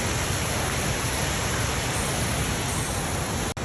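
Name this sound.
river rapids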